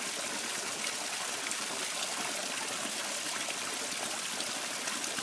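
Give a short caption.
Small rock waterfall splashing steadily into a pond.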